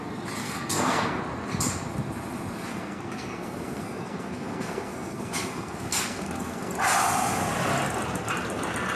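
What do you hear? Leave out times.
A steady rumbling din with frequent short metallic knocks and clanks as copper tubing is handled against a stainless steel water tank and soldered to it.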